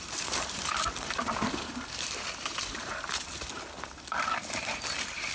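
Branches and leaves rustling and snapping with footsteps as someone pushes through dense fir undergrowth: irregular crackles of twigs and foliage, the loudest about half a second in.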